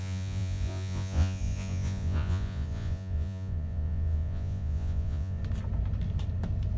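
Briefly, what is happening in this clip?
Steady low rumble of a MAN Lion's City bus, heard from inside, as it pulls into a stop and stands idling. Scattered clicks and rattles.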